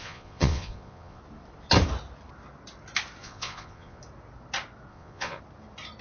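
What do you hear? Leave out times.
Firewood and camp gear being handled and set down on a fire sheet: irregular knocks and clicks.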